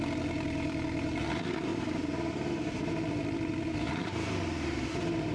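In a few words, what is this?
car engine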